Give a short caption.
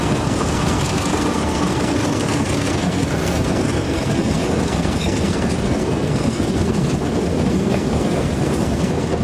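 Diesel-hauled KAI passenger train passing close by. Its coaches' wheels run over the rails in a steady, loud rumble.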